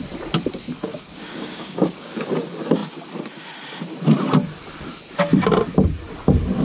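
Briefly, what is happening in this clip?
Irregular knocks, clicks and scrapes of hands handling fittings and covers on a plastic fishing kayak's deck.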